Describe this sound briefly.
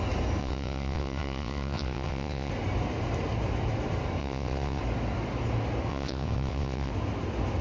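E231-series electric commuter train heard from inside the driver's cab, wheels clattering over points and rail joints.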